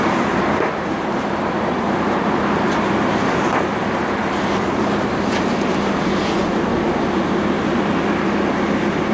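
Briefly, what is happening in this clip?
A fire hose hisses steadily as it sprays water onto a burning car, over the steady drone of a fire engine's pump.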